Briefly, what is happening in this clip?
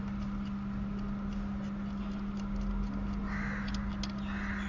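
Metal hand tools clicking and knocking on a diesel engine as a socket wrench works loose the No. 2 fuel injector, the one showing too much back leakage. Crows caw several times over a steady hum.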